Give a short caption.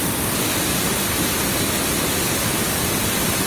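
Hot-air balloon's propane burner firing in one long, steady, loud burn.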